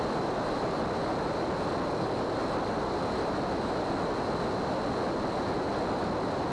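Light aircraft in fast flight heard through a camera mounted outside the airframe: a steady rush of wind and engine noise with a thin steady high whine. It cuts off suddenly near the end.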